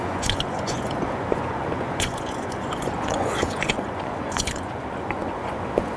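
Close-miked mouth sounds of a man eating boiled potato: soft chewing with sharp wet lip smacks about once a second, over a steady hiss.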